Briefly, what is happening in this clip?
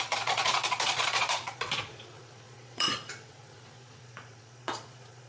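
Wire whisk beating flour into water in a plastic jug.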